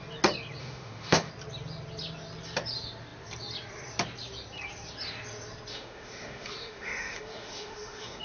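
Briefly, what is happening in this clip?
Birds chirping repeatedly in the background, with sharp clicks and smacks from eating rice and fish by hand off a steel plate, about eight of them.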